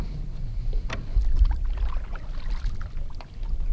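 Kayak moving through shallow water: a steady low rumble of water and wind against the hull, with a few light knocks.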